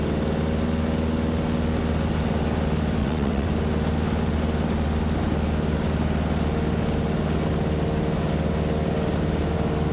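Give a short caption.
Stearman biplane's radial engine and propeller at takeoff power, a loud steady drone mixed with heavy wind noise in the open cockpit.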